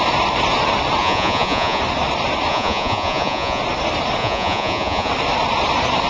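Hurricane-force wind and driving rain: a steady rushing noise.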